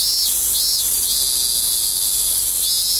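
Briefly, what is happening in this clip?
Insect and bird ambience.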